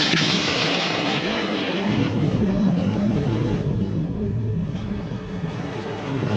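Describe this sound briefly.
Explosions aboard a ship at sea.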